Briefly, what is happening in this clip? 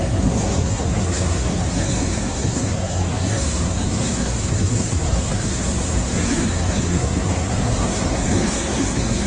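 Autorack freight cars rolling past close by: a steady, loud rumble of steel wheels on rail that keeps up without a break.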